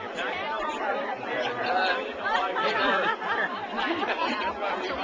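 Chatter of several people talking at once around an outdoor crowd.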